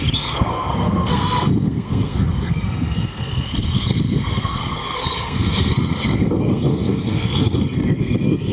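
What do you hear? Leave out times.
Arrma Big Rock RC monster truck driving on a dirt track: its electric motor and gears whine, rising and falling in pitch with each burst of throttle, over a steady low rumble.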